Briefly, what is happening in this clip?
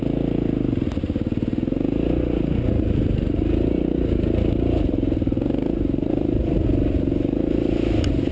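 Honda XR400's single-cylinder four-stroke engine running hard as the trail bike is ridden along a gravel track, the revs rising and falling.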